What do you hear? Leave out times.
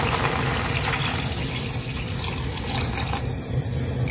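Water poured in a steady stream into a stainless steel pot of stir-fried pork and kimchi, splashing into the stew.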